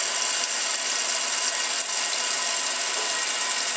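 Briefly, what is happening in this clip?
1968 Kenmore top-loading washer running in the agitate part of its wash cycle: the drive runs steadily while the agitator churns the load in the water.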